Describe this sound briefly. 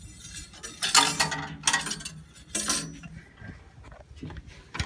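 Scattered metallic clicks and clinks of a 1979 Ford 3600 tractor's hand controls and levers being worked by hand, with the engine not yet running, ahead of a cold start.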